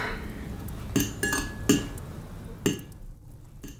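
A few light clinks of cutlery against a plate, each short with a brief ring.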